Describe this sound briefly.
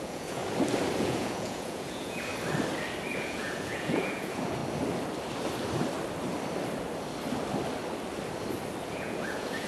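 Gentle surf lapping at a shallow lagoon shore.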